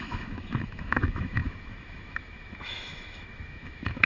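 Water sloshing and lapping around a GoPro held half-submerged at a river's surface, in irregular small splashes and clicks.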